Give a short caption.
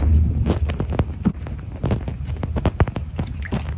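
Raccoons dabbling with their paws in the shallow water of a plastic kiddie pool, with small splashes, sloshes and taps, over a steady high-pitched trill of night insects.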